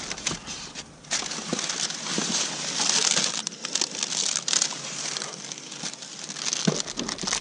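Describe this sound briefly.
Trash and debris being rummaged through: crinkling and crunching, with many short knocks and clatters.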